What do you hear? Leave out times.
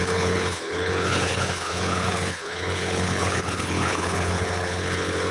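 Backpack brushcutter engine running at high speed while its head cuts thin, soft grass.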